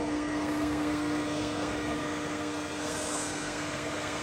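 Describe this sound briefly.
Hwacheon HMV-1100 vertical milling machine's power feed driving the table's cross travel at feed rate: a steady motor hum with one clear held note.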